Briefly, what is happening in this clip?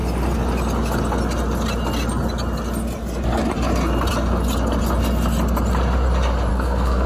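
Komatsu D31PX bulldozer's diesel engine running steadily, a low drone whose pitch and level shift a few times as it works.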